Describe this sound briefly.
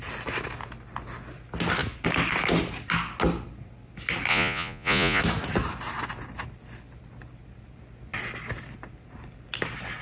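Hands unboxing a pair of glasses: a cardboard box, soft pouch and wrapping rustling and scraping in irregular bursts, with a few sharper clicks.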